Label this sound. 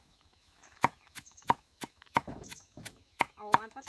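machete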